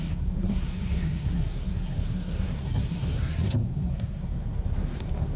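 The 2014 Ram 2500's power sliding rear window running for about three seconds and stopping with a clunk, over a steady low hum.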